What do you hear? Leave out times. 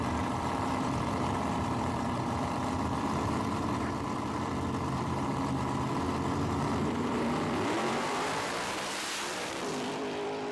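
Two drag-racing vehicles' engines run steadily at the starting line.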